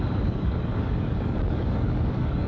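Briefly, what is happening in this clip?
Honda motorcycle cruising on the highway at about 90 to 105 km/h: the engine drones steadily under heavy wind rush on the phone's microphone, with a faint high whine wavering above it.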